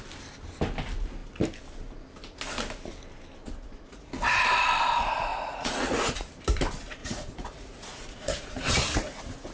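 Cardboard shipping case being handled and opened by hand: soft knocks and rubbing, with a rasping scrape of cardboard lasting about a second and a half near the middle.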